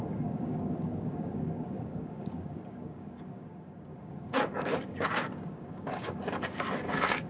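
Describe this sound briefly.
A steel bezel-setting tool scraping and clicking against the sterling silver bezels of a pendant as its stones are set.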